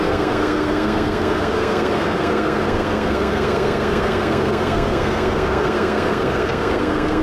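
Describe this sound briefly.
Doosan DX140 tracked excavator's diesel engine running steadily under load while it digs with a tiltrotator bucket, with a few short higher tones from the hydraulics coming and going.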